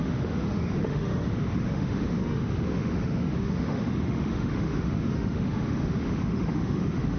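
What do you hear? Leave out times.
Mudflow of brown floodwater, stones and debris rushing past: a loud, steady rushing noise, heaviest in the low range.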